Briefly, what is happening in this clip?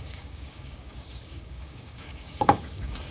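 Carbon fiber wick strip and small tin cans rubbing and scraping in the hands as the wrapped can is worked into a cat food can, with short scratchy hisses.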